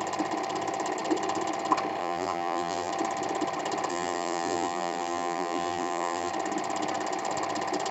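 Cine film projector running: a steady, fast mechanical clatter with a steady hum, and a few faint clicks.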